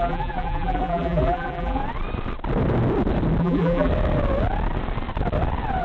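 A racing quadcopter's Emax RS2205 2600kv brushless motors and propellers whining, heard over the analog FPV video link with a rough hiss underneath. The pitch wavers with the throttle, drops sharply about two and a half seconds in as the throttle is chopped, then sweeps back up as power comes on again.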